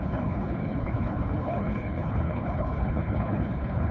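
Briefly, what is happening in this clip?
River water rushing out under the steel gates of a movable dam, spilling over the sill as steady white water.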